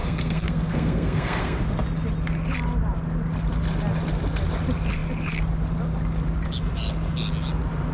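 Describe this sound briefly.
Steady low hum of a running motor, with scattered sharp clicks and ticks over it.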